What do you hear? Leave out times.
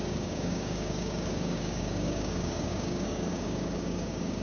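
Riding lawn mower's engine running steadily under load as it cuts through tall, overgrown grass, heard from the driver's seat.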